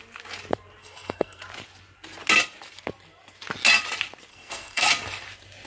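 Footsteps crunching on gravel and loose stones, one step about every second or so, each a short crunch.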